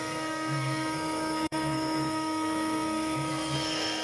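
Makita DTM52 cordless oscillating multi-tool running with no load at speed setting 6: a steady, high, even whine with its blade buzzing free. The sound breaks off for a split second near the middle.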